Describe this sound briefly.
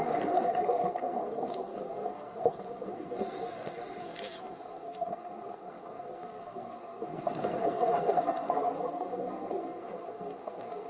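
Scuba diver breathing through a regulator underwater.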